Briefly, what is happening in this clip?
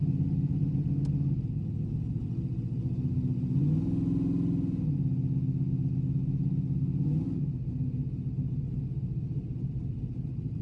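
Chrysler Imperial drag car's 318 small-block Mopar V8 running steadily at low revs as the car rolls slowly, heard from inside the cabin.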